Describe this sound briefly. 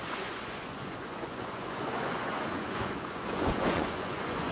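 Ocean surf surging in and breaking over shoreline rocks, with wind on the microphone.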